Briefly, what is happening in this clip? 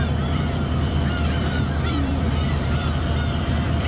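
A flock of gulls calling over and over, many short rising-and-falling cries overlapping, over the steady drone of a fishing boat's engine.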